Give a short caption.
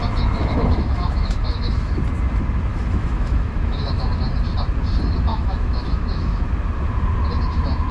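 Shinkansen bullet train running at speed, a steady low rumble of wheels on rail heard from inside the carriage.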